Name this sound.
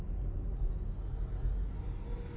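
car interior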